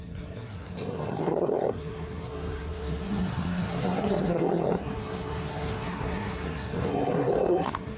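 Domestic cat purring right at the microphone. The purr swells and breaks off with each breath, three times, about three seconds apart.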